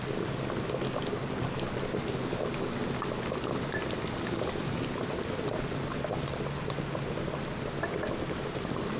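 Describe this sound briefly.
A pot of goat soup bubbling at a steady rolling boil, with many small pops.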